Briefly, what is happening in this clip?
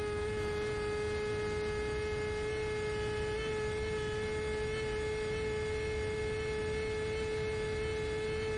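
Kawasaki ZX10R inline-four sport bike with an SC Project exhaust, pulling at high revs at speed.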